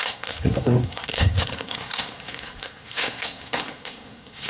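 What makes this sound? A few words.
booster pack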